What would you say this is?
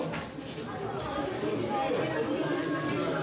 Soundscapes > Other
children at school in Tunisia coutriside
Children voices in a semi reverberated accoustic. Morning time, before the lesson. Arabic and some french words, girls and boys Children between 5 and 12 and some adult voices. Foot steps on dusty concret floor.
children, school, playground, courtyard, class, field-recording, kindergarten, countryside, Tunisie, kids, El-Kef, Tunisia, school-yard